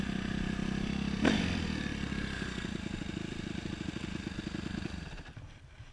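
Suzuki RM-Z250's four-stroke single-cylinder engine coming off the throttle as the dirt bike slows, with one quick falling rev about a second in. It then runs at a low, rapid, even beat before dropping away about five seconds in.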